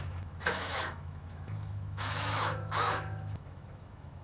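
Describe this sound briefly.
Cordless electric screwdriver running in spurts, driving the screws that hold the gas valve back onto the burner assembly.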